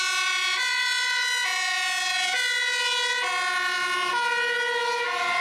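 Dutch fire engine's two-tone siren sounding on the move, alternating between a high and a low note about once a second.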